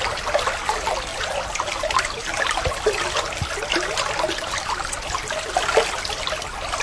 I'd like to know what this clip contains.
Brook (small stream) running noisily through a cleft. Recorded on Zoom H2 in the south of sweden.